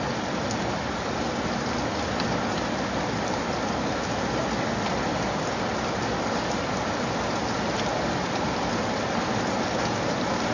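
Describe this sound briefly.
Steady rain falling, an even hiss with scattered drop ticks, slowly growing louder.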